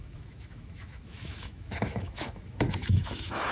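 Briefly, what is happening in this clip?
Pen writing a short note on a Hobonichi Cousin planner page: faint, scattered scratching strokes.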